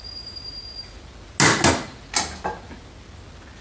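Four sharp metal knocks and clinks in just over a second, about halfway through: a small stainless-steel saucepan knocking against the pan and the steel stovetop as it is put down. A faint steady high tone comes before them.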